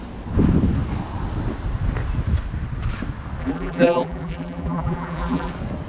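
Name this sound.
wind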